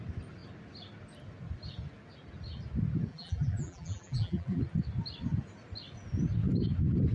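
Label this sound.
wind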